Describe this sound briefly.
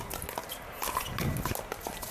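Pickleball rally.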